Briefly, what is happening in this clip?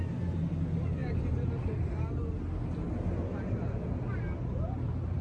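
A steady low motor drone.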